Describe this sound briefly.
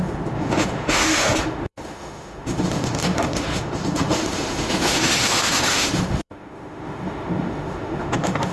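Hands handling unboxing packaging and parts: rustling of plastic wrap and scraping and rubbing of a moulded pulp-fibre tray and cardboard.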